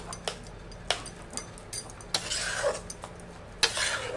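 Metal spatula stirring a thick curry in a kadhai: sharp clinks of the spatula against the pan, with two short stretches of scraping about halfway and near the end.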